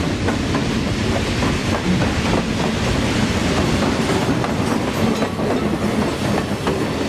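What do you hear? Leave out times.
Freight cars rolling past with a clickety-clack of wheels on rail joints.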